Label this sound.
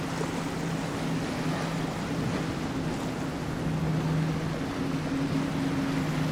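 motorboat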